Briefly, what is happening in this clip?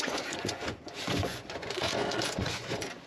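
Irregular scraping, knocking and rustling as a plastic water filter housing is slid into a cabinet corner and pressed against the wall onto Velcro strips.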